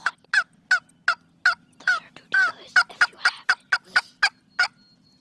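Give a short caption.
Turkey gobbling.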